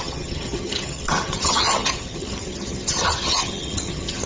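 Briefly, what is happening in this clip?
Metal spoon stirring spice-coated prawns in a stainless steel bowl: short scrapes and clinks of the spoon against the bowl at uneven intervals.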